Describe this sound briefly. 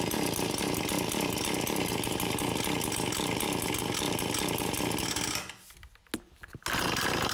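Echo PB-2620 handheld leaf blower's two-stroke engine running steadily after a cold start.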